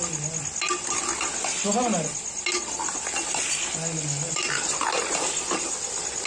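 Steel ladle stirring raw mutton pieces through hot oil and onions in an aluminium pot, with a steady sizzle of the meat starting to fry. The ladle clinks and scrapes against the pot sharply half a dozen times.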